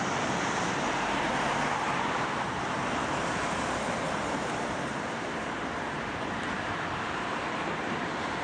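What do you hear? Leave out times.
Steady road traffic noise.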